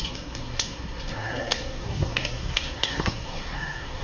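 Mustard seeds and urad dal frying in hot oil in an aluminium kadai: a steady sizzle with irregular sharp pops as the mustard seeds splutter.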